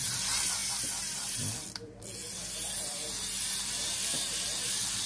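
Shimano Ultegra 2000 spinning reel being cranked by hand, its rotor and gears giving a steady fast whirring hiss that stops briefly about two seconds in and then starts again. The seller calls the reel a little dry of oil but very smooth.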